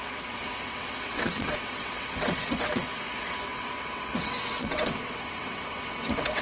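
A steady mechanical hum with scattered clicks and short bursts of hiss every two to three seconds, like a small machine whirring and clicking.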